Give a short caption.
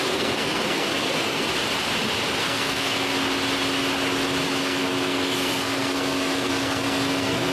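Heard from inside the motorhome's cab while the wash bay's sprays douse the windshield, there is a steady low rumble with a faint hum.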